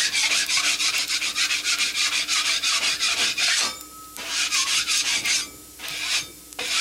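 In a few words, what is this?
drywall knife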